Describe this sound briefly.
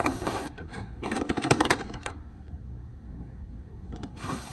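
Pens and washi tape rolls rattling and scraping as hands pick through clear plastic drawer organizers, in several separate bursts with a few sharp clicks after them.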